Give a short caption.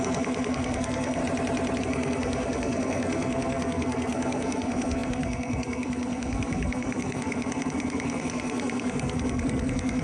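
Single-stage air compressor with a two-cylinder V-type air-cooled pump, driven by a single-phase electric motor, running steadily with a fast, even pulsing hum.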